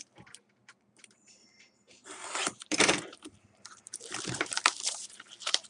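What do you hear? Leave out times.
A small cardboard trading-card pack handled and opened on a tabletop.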